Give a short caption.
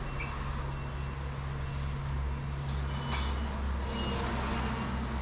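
Motor vehicle engine running steadily with a low rumble, with a few brief high chirps over it.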